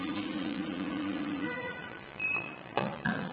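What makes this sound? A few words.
filling machine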